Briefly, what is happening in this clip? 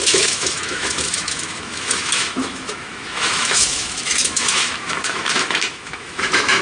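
Aluminium foil crinkling and rustling as it is pressed into a stainless steel pot, mixed with clinks and clatters of metal cookware and a wire grill rack being handled.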